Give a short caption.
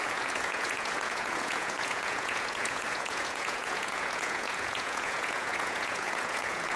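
The last sung chord.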